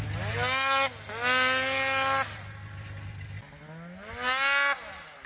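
Polaris 800 two-stroke snowmobile engine revving hard under acceleration. The pitch climbs sharply, holds high, eases off, then climbs and holds again about four seconds in before dropping back.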